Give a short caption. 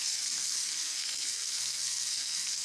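Flour-and-cornstarch-coated salingyasi fish deep-frying in hot oil: a steady, loud sizzle.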